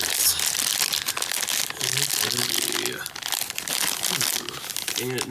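Plastic blind bag crinkling and crackling irregularly as hands pull and twist it, trying to tear it open.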